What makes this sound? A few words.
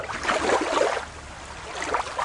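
water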